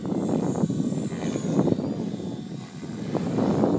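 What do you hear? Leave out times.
Electric RC helicopter (Align T-Rex 550) in aerobatic flight.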